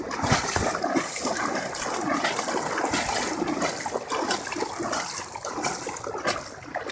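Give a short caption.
Floodwater splashing and trickling continuously, with many small, irregular splashes.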